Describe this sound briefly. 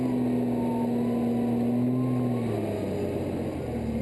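Toyota LandCruiser 80 Series engine working under load as it crawls up a steep rutted, rocky climb.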